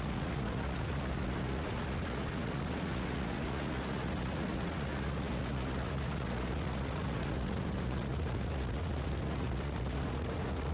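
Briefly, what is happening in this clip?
3W two-stroke gasoline engine of a large radio-controlled aerobatic plane running in flight, heard loud from on board along with wind rush. The engine note shifts up and down several times.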